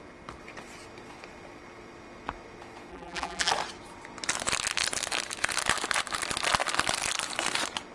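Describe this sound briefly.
A trading-card pack's wrapper being torn open by hand.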